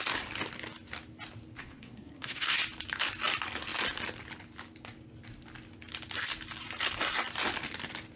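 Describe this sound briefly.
Foil wrappers of 2021 Panini Prizm Baseball card packs being torn open and crinkled by hand, in repeated bursts of crackling and tearing with short pauses between.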